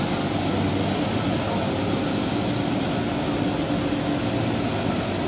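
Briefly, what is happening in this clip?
Steady mechanical drone of running machinery, with two low hum notes held through it and no change in level.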